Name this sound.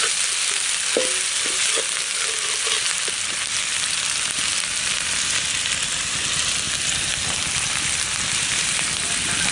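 frying food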